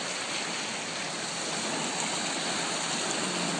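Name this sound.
waves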